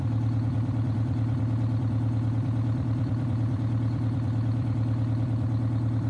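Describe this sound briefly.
Detroit Diesel 8V92TA two-stroke turbocharged V8 diesel in a Wanderlodge bus idling steadily with its rear engine hatch open: an even, unchanging low-pitched run with no revving.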